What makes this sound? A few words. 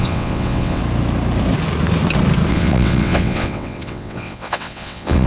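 knocks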